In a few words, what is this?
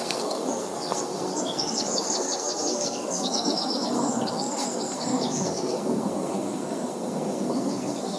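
songbird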